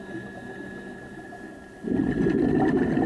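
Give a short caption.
Scuba diver's regulator exhaust bubbles, heard underwater.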